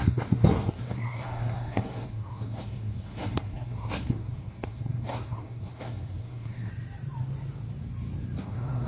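A quick run of sharp knocks and clicks in the first second, then scattered single clicks, as a long-poled harvesting sickle works at an oil palm's crown. A rooster crows faintly in the background.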